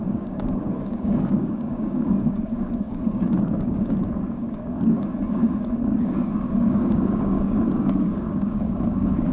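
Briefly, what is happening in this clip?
Mountain bike descending a dirt trail at speed, heard from a camera mounted on the rider or bike: a steady loud rush of wind on the microphone and tyre rumble, with constant small clicks and rattles from the bike.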